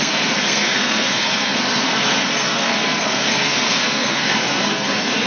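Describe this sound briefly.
Aircraft engines running steadily, with a constant high whine over an even rush.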